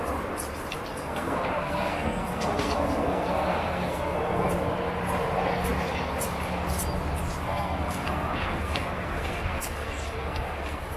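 Low, steady rumble of distant traffic that swells for several seconds and eases off near the end, with footsteps on an asphalt path clicking about twice a second.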